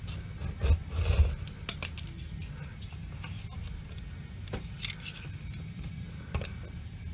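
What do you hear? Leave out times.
Craft knife blade scraping and prying at the edge of dried decorator's filler, breaking the matchstick frame away: scattered scrapes, rubs and small clicks.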